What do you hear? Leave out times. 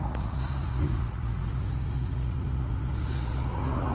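Kawasaki Ninja motorcycle engine pulling away under throttle.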